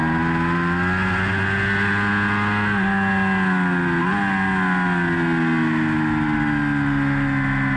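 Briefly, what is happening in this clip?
Ducati Panigale V4 sport bike's V4 engine at racing speed, heard from on board: the engine note rises and falls over and over, with sudden jumps in pitch at the gear changes, as the bike accelerates out of corners and brakes into the next.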